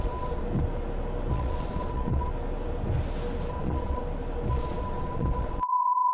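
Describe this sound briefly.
Windshield wipers sweeping, heard from inside a stopped vehicle in steady rain.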